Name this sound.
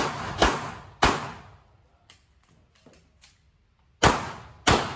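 pistol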